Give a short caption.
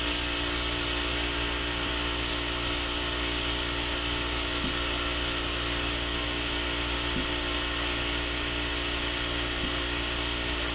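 Husky HVLP gravity-feed spray gun with a 1.4 mm tip spraying primer.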